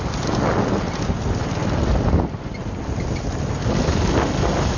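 Heavy wind buffeting the microphone of a go-kart moving at speed, over the go-kart's engine running steadily, with a brief dip in level about halfway through.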